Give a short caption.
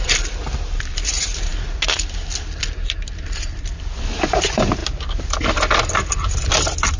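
Keys jingling with repeated light clicks inside a pickup truck's cabin, over a steady low hum.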